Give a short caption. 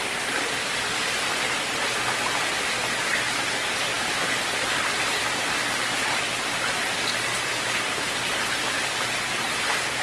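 Steady hiss like running water, even throughout, with a couple of faint clicks.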